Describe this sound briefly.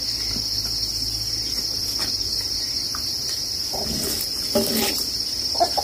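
Insects chirping in a steady, high, unbroken chorus.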